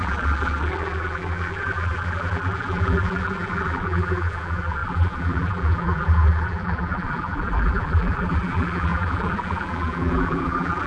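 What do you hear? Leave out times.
Dirt modified race car's GM 602 crate V8 at racing speed, heard from inside the open cockpit: a loud, steady rumble whose pitch rises and falls as the driver goes on and off the throttle through the turns.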